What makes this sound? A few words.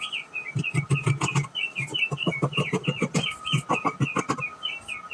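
scissors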